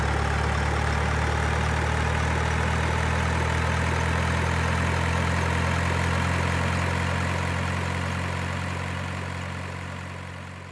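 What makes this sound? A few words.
truck engine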